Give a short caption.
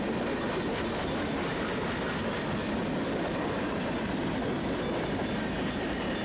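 Freight train of covered hopper cars rolling past at close range: a steady loud rumble with the clatter of steel wheels on the rails.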